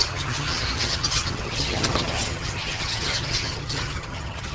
Novigrad, Croatia - under pine trees, birds